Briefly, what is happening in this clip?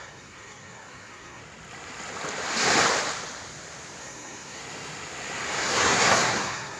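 Small sea waves breaking and washing up onto a sandy beach.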